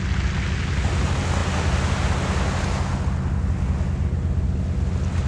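Small waves washing up and drawing back over a pebble beach: one surge of surf builds, peaks and fades over about four seconds. Under it runs a steady low rumble.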